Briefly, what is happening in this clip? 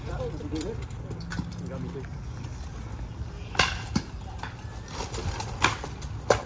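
Wooden batons clacking against each other and against steel plate armour in an armoured melee: irregular sharp knocks.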